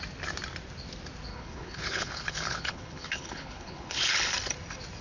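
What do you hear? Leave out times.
Lumps of charcoal clinking and knocking as they are stacked onto a small burning twig fire.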